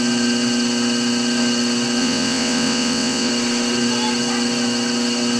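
Electric potter's wheel running, giving a steady electrical hum that holds unchanged throughout.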